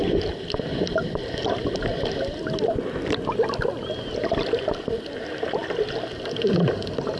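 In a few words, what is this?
water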